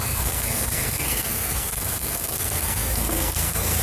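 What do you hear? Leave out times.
Sausages and steaks sizzling steadily on a hot swing grill over a fire.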